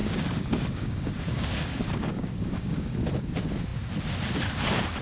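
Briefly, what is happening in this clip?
Wind buffeting the microphone.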